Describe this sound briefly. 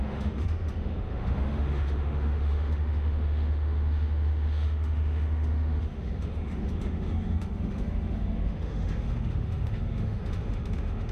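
Scania L113 city bus's diesel engine and drivetrain heard from inside the cabin while driving. There is a deep steady drone, and the engine note rises and drops several times as the bus accelerates and changes gear.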